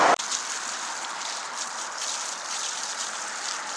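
Steady, low outdoor hiss with faint rustles. A louder rushing noise cuts off abruptly in the first half-second.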